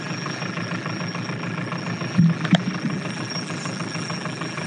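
Outboard boat motor running steadily at slow trolling speed, with a couple of short knocks about halfway through.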